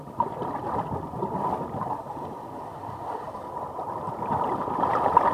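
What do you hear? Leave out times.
Scuba divers breathing through their regulators underwater.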